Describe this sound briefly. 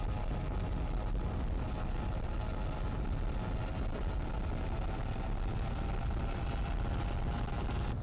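A motorboat engine drones steadily while water rushes past a tube being towed at speed, with the engine's pitch creeping slowly upward.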